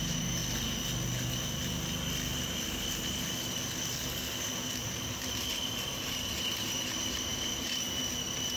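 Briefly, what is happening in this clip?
Electric shaver running steadily as it is moved over a moustache, a continuous motor buzz with a high whine.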